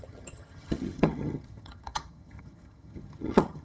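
A handful of short, sharp clicks and light knocks as a metal-hinged entry door is lowered onto its hinges, the hinge knuckles clicking together as they meet. The loudest come about a second in and near the end.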